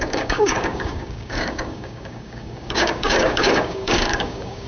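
Wrench tightening a nut onto a stainless-steel bolt on a snow-plow marker bracket: short metal clicks and scrapes, loudest and thickest about three to four seconds in.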